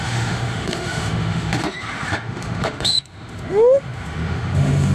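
BMX bike rolling over a concrete skatepark bowl: a steady tyre roll with several sharp clacks of the bike hitting the concrete between about one and three seconds in, then a short loud rising squeal just before four seconds in.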